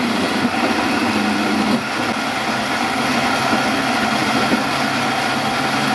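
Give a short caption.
SQ Professional countertop blender running steadily, its motor and blades churning a thick purée of tomatoes, peppers, onions and spices.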